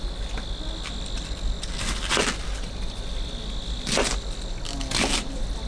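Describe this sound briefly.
Kitchen knife cutting through a head of cabbage onto a wooden cutting board.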